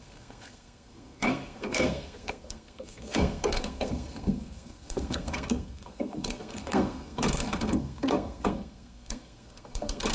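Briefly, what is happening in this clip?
Hand ratchet clicking in short runs as the sport-rack bracket bolts are tightened, with separate sharp clinks and knocks of tools on the steel rack and brackets.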